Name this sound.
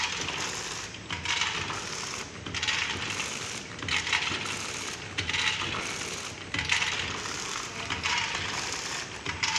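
packaging machine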